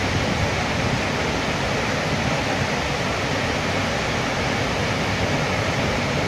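Steady rushing of floodwater across a street, an even noise that holds at one level.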